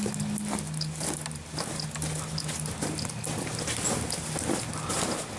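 Irregular patter of water dripping from melting icicles, many small drips at uneven intervals, over a faint low steady tone.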